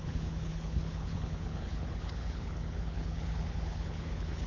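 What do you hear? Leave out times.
Steady low machinery hum with one constant tone, from the docked cruise ship Diamond Princess's onboard machinery running at berth. Wind rumbles on the microphone underneath it.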